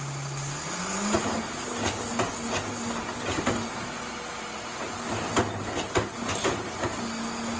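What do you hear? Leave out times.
International MaxxForce diesel of a Labrie Expert side-loader garbage truck idling.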